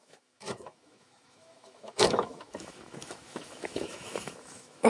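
Wooden post being handled and set down on a natural foundation stone: a sharp knock about two seconds in, a run of small taps and clicks, and another knock near the end.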